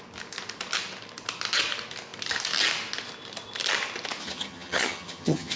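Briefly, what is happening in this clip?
Red foil pouches of Jolo chips being crinkled and torn open by hand, several at once, making a run of irregular sharp crackles.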